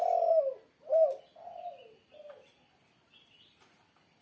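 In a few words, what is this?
dove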